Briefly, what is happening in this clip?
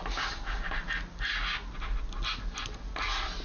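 Small plastic clicks and scrapes of an SH Figuarts action figure's swappable hair and head parts being pulled off and fitted by hand, in scattered short bursts.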